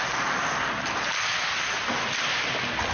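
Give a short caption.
Ice hockey rink sound: a steady loud hiss of skates on the ice and arena noise, with a few faint sharp clicks.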